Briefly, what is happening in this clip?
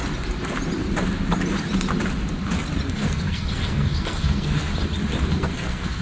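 Footsteps on a brick-paved walkway: an uneven run of light clicks over a steady low rumble.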